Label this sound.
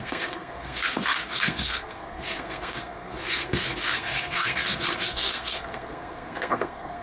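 hand rubbing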